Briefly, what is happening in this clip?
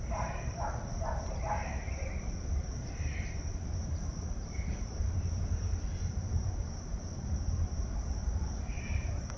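Insects trilling steadily and high in a garden.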